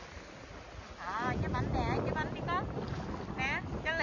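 Wind buffeting the microphone, with two runs of short, high-pitched yelps from a small dog, the first about one and a half seconds in and the second near the end; the dog cries out like this when it sees other dogs.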